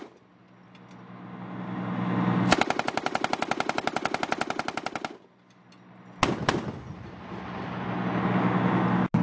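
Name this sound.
machine gun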